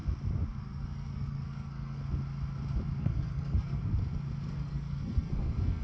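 Cub Cadet XT1 riding lawn mower's engine running at a steady speed as the tractor drives across the grass, a steady hum over an uneven low rumble.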